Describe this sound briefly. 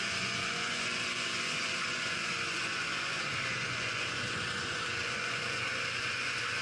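Arctic Cat 800 triple snowmobile's three-cylinder two-stroke engine running under way, its pitch rising and falling as the throttle changes, over a steady hiss.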